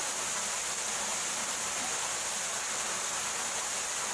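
Waterfall pouring down a rock face into a shallow plunge pool: a loud, steady rush of falling water.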